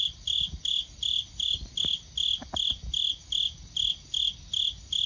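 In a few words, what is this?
cricket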